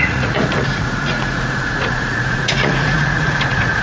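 A few light knocks and clicks as a long-handled rake is handled beside the tipped-up go-kart, with a small bird chirping at the start and again near the end over a steady low hum.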